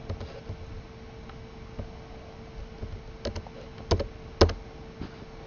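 Computer keyboard keystrokes: a few light taps at the start, then three separate key presses between about three and four and a half seconds in, the last the loudest, as commands are entered and terminal menus are stepped through. A faint steady hum lies underneath.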